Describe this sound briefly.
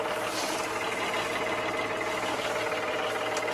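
Massey Ferguson 2220 tractor running steadily under load with its mower working, heard from inside the closed cab as an even engine drone. A few sharp ticks stand out above it.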